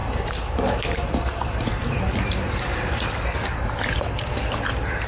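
A hand mixing and rubbing a yogurt and spice marinade into raw fish pieces in a clay bowl: scattered soft, wet squelches and clicks.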